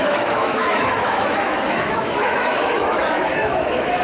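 Crowd chatter: many people talking at once in a steady, overlapping babble in a large hall.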